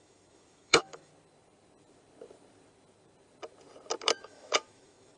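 A single sharp air-rifle shot from a Weihrauch HW100 pre-charged pneumatic about half a second in. A few seconds later comes a run of five or six sharp metallic clicks as the rifle is cycled for the next pellet.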